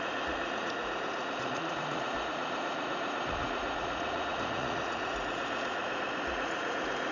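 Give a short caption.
Radio-controlled model fire truck running steadily while its water pump drives a jet from the roof monitor: an even engine-like drone, with a few short low rumbles now and then.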